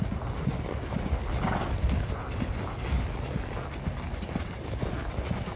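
Hoofbeats of a horse loping on soft dirt arena footing: a steady run of dull thuds, a few each second.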